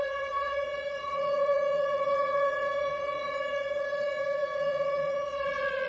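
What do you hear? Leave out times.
Air-raid-style siren wail.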